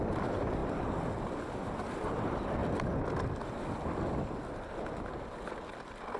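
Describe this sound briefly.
Wind rushing over a handlebar-mounted camera's microphone, mixed with the tyre noise and knocks of a mountain bike riding fast down a dirt and grass trail.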